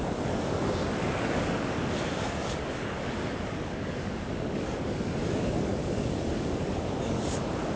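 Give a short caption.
Ocean surf washing onto a sandy beach, mixed with wind rumbling on the microphone, in slow swells of level.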